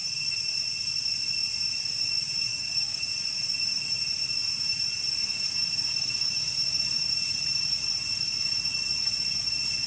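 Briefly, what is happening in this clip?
Cicadas droning, a continuous high-pitched buzz that holds steady, over a low rumble.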